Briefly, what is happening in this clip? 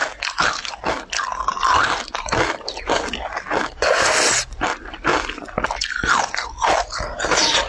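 Close-miked mouth sounds of biting into and chewing a matcha-powder-dusted dessert: a dense, irregular run of small clicks and crackles.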